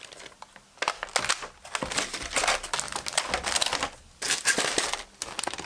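Stiff clear plastic blister packaging crackling and crinkling in bursts as it is bent, pulled apart and cut open with a pocket knife.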